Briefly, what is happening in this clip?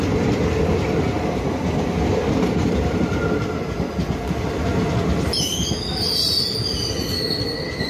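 A passenger train passing close by on the adjacent track.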